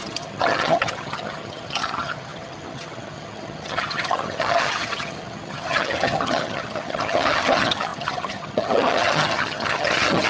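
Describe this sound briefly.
Hands splashing and sloshing through shallow muddy water in irregular bursts as someone gropes along the bottom for fish.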